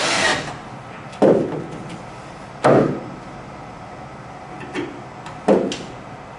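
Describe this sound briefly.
Cordless drill driving screws into a wooden frame.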